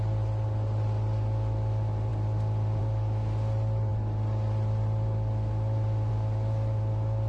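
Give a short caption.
Motorboat engine running at a steady speed, a loud, even drone that holds its pitch throughout.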